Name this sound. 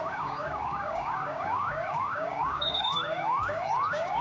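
police siren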